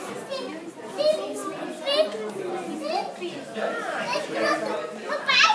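Children's voices talking and calling out, overlapping, with a loud, high-pitched exclamation near the end.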